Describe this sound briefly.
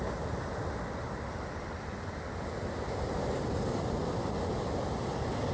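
Storm surf breaking and washing up the beach under strong wind, with gusts buffeting the microphone in a low rumble.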